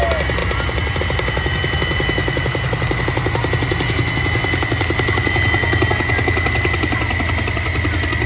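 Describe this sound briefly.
Military six-wheel cargo truck's engine running with a steady low rumble as it rolls past.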